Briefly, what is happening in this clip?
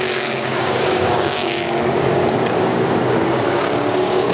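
Pack of asphalt modified race cars at racing speed: loud, continuous engine noise, with falling pitch sweeps again and again as cars pass close by.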